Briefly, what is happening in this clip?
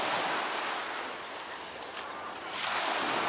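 Small sea waves washing in on a sandy beach.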